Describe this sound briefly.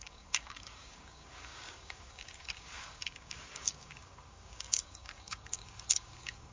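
Pearls being picked out of a freshwater mussel's flesh and gathered in a palm: small, sharp, irregular clicks of the pearls knocking against each other and the shell, with wet handling of the mussel flesh.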